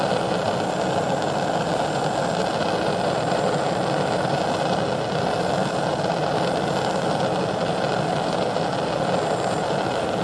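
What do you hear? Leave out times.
Handheld gas blowtorch flame burning with a steady roar while heating a small can-metal crucible to melt lead.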